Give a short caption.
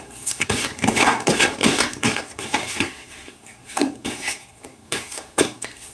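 A deck of tarot cards being shuffled by hand: a quick patter of card edges in repeated bursts.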